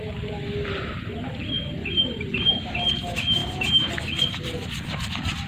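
A bird chirping a short high note over and over, about twice a second, starting about two seconds in, over faint rubbing and scraping.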